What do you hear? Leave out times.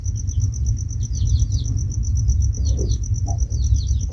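Continuous chirping of many small birds, rapid high chirps overlapping without a break, over a low steady rumble.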